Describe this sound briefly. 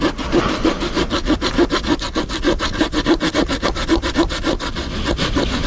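Small saw blade of a folding pocket knife sawing through a thin wooden branch in quick, even back-and-forth strokes.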